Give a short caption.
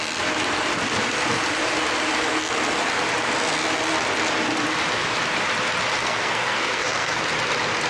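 Model freight train rolling past on its track: a steady rushing of metal wheels on rails, with a couple of light clicks from the cars over the track.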